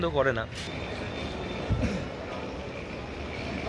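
Steady rumbling background noise on a railway station platform, with a short low thud about two seconds in. A few words of speech come first.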